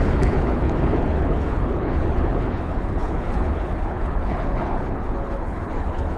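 New York City subway train pulling away along elevated track, its low rumble slowly fading as it draws off.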